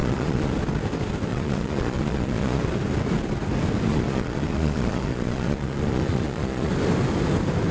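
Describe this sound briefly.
Motorcycle cruising at steady road speed: a steady rush of wind buffeting the microphone, over the engine and tyre noise.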